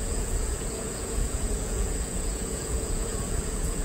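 Honeybees humming in a steady drone from an opened Langstroth hive, over a low rumble.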